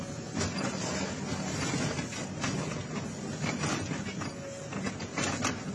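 Excavator's diesel engine running steadily while its hydraulic scrap shear cuts through a steel trailer frame, with several sharp cracks and crunches of metal giving way.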